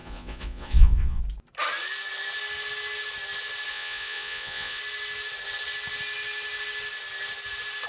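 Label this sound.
cordless drill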